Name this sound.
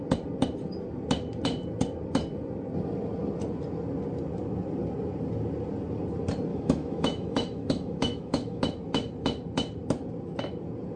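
hammer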